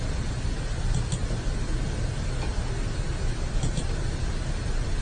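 Computer mouse clicking in quick pairs, three times, over faint room hiss.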